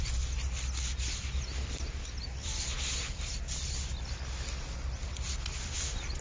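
Onions being gathered by hand from dry, clumpy soil: rubbing and scraping of onions against dirt and hand, coming in a few swells, with a few sharp clicks over a steady low rumble.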